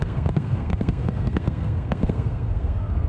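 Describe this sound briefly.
A star mine fireworks barrage: many shells bursting in rapid succession, a dense, continuous crackling over a steady deep rumble.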